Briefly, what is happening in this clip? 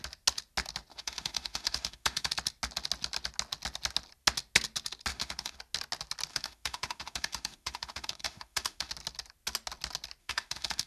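Computer keyboard being typed on fast and without pause, a dense run of key clicks with a few louder strokes standing out now and then.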